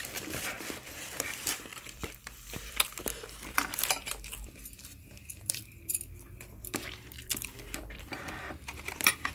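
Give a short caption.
Paper food wrapping and bag rustling and crinkling, with repeated sharp clicks of metal chopsticks against the food and containers.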